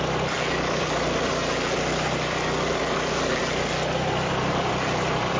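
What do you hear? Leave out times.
Power King stump grinder running steadily as its cutter wheel grinds into a two-year-old ash stump.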